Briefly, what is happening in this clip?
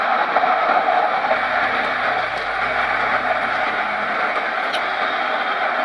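Steady road and engine noise heard inside a car's cabin, an even hiss-like rumble with no breaks.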